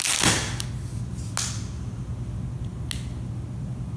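Plastic packaging bag being handled: a short burst of crinkling crackles, then two single sharp clicks about a second and a half apart.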